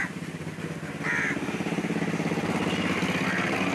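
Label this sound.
crow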